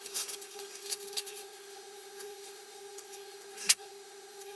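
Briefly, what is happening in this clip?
Scattered light metallic clicks and clinks of hand tools as a thread tap and T-handle tap wrench are worked and handled, over a steady hum.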